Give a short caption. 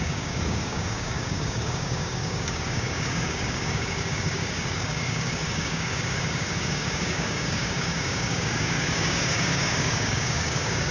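Steady low rumble of distant road traffic, with a faint hiss over it.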